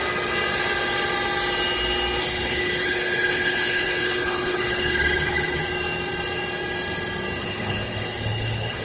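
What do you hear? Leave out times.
Spindle of a 2011 Trident TR 45E CNC drilling and tapping center running unloaded with a steady whine of several tones.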